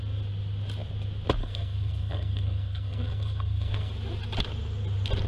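Honey bees buzzing steadily around an opened hive, with three sharp knocks as the wooden hive boxes are handled.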